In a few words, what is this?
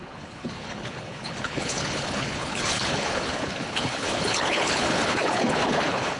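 water splashing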